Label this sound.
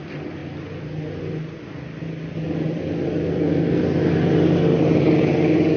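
vehicle engine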